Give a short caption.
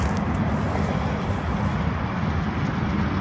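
Steady low background hum.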